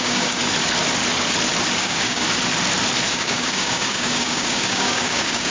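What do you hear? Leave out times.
Steady, loud rushing noise with a constant low hum running through it: the ambient sound of an indoor butterfly conservatory.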